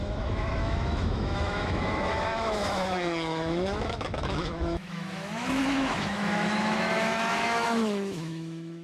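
Rally cars' turbocharged four-cylinder engines at full throttle on a tarmac stage, the first a Hyundai i20 R5. Revs climb and drop with gear changes and lifts. A cut about four and a half seconds in brings a second pass whose revs rise, hold and fall, and the sound fades out near the end.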